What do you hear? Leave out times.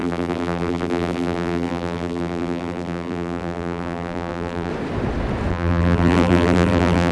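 Gusting gale-force wind buffeting the microphone.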